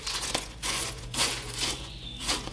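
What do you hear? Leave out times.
Freshly fried potato sticks tumbling out of a wire mesh strainer onto paper towel: a run of irregular crisp taps with paper crinkling.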